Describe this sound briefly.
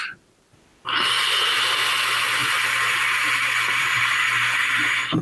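A long drag on an e-cigarette.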